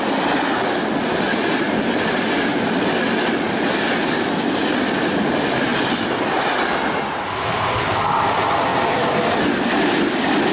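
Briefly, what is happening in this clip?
Italian passenger trains of coaches passing at speed close by, one after another: a loud steady rush of the cars.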